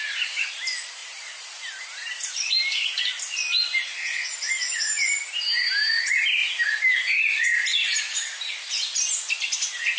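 Small birds chirping and twittering, many short overlapping calls, over a steady faint high hiss.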